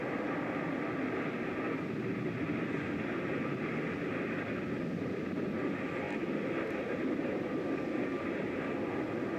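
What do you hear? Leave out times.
Soundtrack of news footage of a DC-10 crash landing, played through the hall's loudspeakers.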